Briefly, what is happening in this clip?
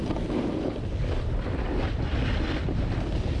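Wind buffeting the microphone of a skier's camera during a downhill run, mixed with the hiss and scrape of skis on hard, mostly artificial groomed snow. The noise swells and eases as the skier turns.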